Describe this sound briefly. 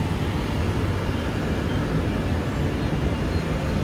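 Automatic orange juice vending machine at work, a steady mechanical hum and rumble as an orange drops from the feeder into the cutting cups, with street traffic noise mixed in.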